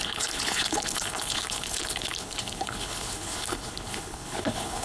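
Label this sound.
pouring liquid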